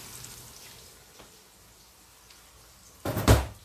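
Sliced onions frying in oil in a pot, a faint crackle and sizzle that dies down to a few scattered ticks. About three seconds in, a loud brief bump lasting about half a second.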